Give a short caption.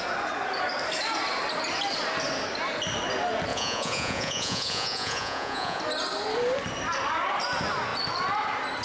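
Basketball dribbled on a hardwood gym floor, with voices from players and spectators, echoing in a large hall.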